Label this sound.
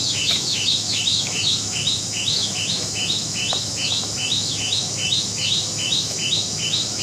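bird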